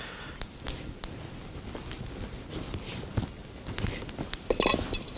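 Light handling sounds of food preparation: a few soft clicks and taps, then a louder clatter of a knife against a wooden plate near the end as it cuts a piece of lavash.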